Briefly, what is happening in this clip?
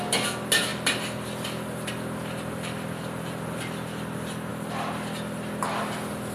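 Metal ladle striking the inside of a large wok while stir-frying fried rice.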